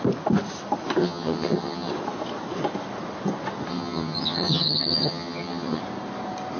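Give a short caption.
White Swiss Shepherd puppies scuffling and playing on grass, with scattered soft knocks and rustles.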